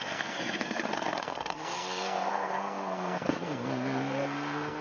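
Mitsubishi Lancer Evolution rally car's turbocharged four-cylinder engine at full throttle as the car drives past, with a brief hiss about two seconds in. About three and a half seconds in the engine note drops sharply at a gear change, then climbs again as the car accelerates away.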